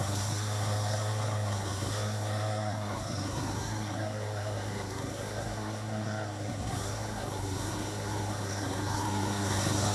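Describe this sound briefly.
Mustang 921 skid steer loader's engine running steadily as the machine drives and turns, with a higher whine above it that wavers up and down in pitch and a few brief dips in the engine note.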